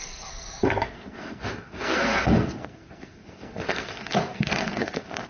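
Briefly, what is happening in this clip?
Wooden knocks and thumps of drawers and cupboard doors being opened and shut in a small room, as someone rummages through them.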